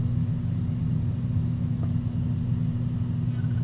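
Steady low hum with no speech.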